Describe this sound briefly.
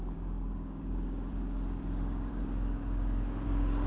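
Boeing 757-200's twin turbofan engines at takeoff thrust during the takeoff roll and climb-out, growing louder as the jet comes overhead.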